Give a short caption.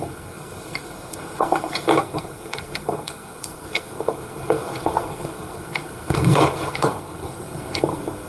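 Kitchen knife cutting shimeji mushrooms on a cutting board: irregular sharp taps of the blade on the board, some louder than others.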